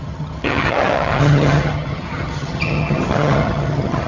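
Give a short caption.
Skateboard knocks and clacks on concrete with a few footsteps.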